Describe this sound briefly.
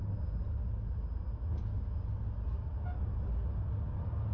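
Tram running along the rails, heard from inside the car.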